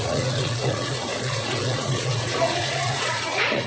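Ketchup, soy sauce and brown sugar barbecue sauce simmering in a pot on a gas stove: a steady crackling, bubbling hiss over a steady low hum.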